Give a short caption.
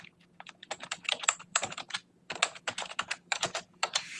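Typing on a computer keyboard.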